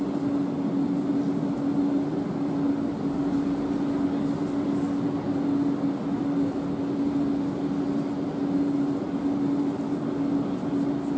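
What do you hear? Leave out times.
Railway station sound: a steady, unchanging electric hum over a constant rushing rumble as a double-deck regional train moves off along the tracks.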